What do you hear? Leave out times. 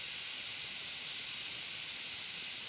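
Stovetop pressure cooker whistling: steam jetting out under the weight valve as a loud, steady hiss in two releases.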